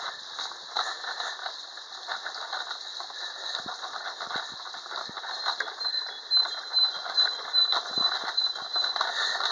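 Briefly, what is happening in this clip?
Footsteps walking on a brick-paved footpath: irregular knocks and scuffs over a steady background hiss.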